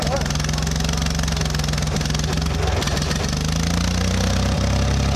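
1967 Ford 2000 tractor's three-cylinder engine running steadily at idle, its speed rising slightly about three and a half seconds in.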